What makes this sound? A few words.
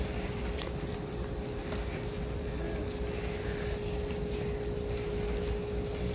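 ambient noise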